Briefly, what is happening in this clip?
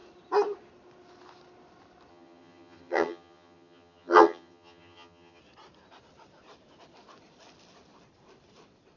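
Romanian Bucovina Shepherd dog barking.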